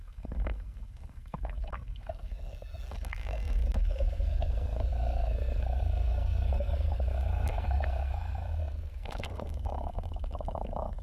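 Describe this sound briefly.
Muffled underwater sound heard through a camera's waterproof housing: a low rumble with scattered sharp clicks.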